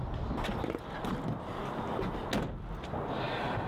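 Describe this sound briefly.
A van's rear doors being opened and handled, with scattered knocks and clatter over street background noise.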